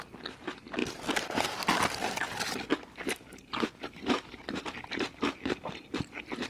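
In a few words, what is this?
chewing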